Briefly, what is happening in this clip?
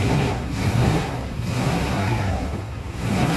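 Rossi Venus scooter's GY6 single-cylinder four-stroke engine being started.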